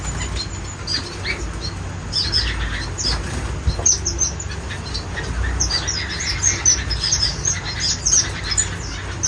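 A room of caged finches chirping: many short, high calls overlapping, coming thicker in the second half.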